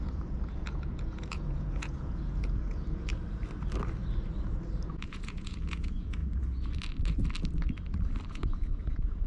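A cat eating from a bowl close to the microphone: irregular chewing clicks, louder for a couple of seconds about six and a half seconds in.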